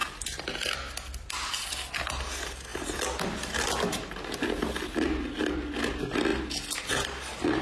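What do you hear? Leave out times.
Hard clear ice crunching as it is bitten and chewed: a dense, irregular run of sharp cracks and crunches with no pause.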